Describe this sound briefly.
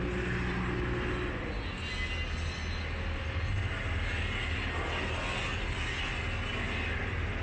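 A steady low engine drone over outdoor background noise, such as a passing aircraft or nearby heavy vehicle.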